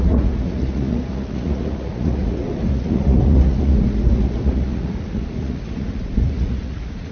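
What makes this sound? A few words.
thunderstorm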